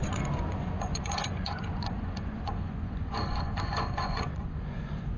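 Light metallic clinks and ticks of a steel nut and washer being handled and threaded by hand onto a hitch bolt, in a few short clusters, over a steady low rumble.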